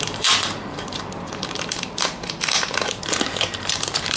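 Clear plastic bag crinkling as hands pull it open and off a small camera: irregular crackles, the sharpest about half a second in.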